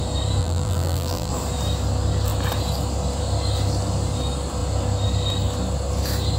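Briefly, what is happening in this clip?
Night insects chirping steadily over a low hum, with a few faint ticks.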